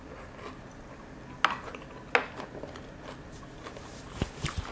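Utensil clinking against a ceramic serving bowl as it is set down: two sharp clinks about a second and a half and two and a half seconds in, followed by a few small ticks and some soft low thuds near the end.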